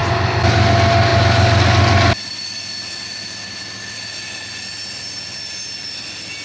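Freight train passing: a loud rumble with a steady low drone that cuts off abruptly about two seconds in. It gives way to a much quieter stretch of the train with a faint, high, steady wheel squeal.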